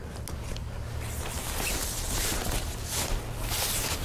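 Nylon rain fly rustling as it is pulled over a truck bed tent, with a few short sharp clicks from its plastic clips and handling.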